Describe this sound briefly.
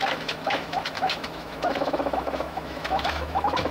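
Guinea pig eating right next to the microphone: many quick, crisp crunching clicks, with spells of rustling in the shredded-paper bedding.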